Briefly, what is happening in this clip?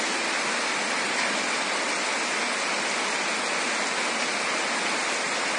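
Heavy rain pouring down, a dense, steady hiss.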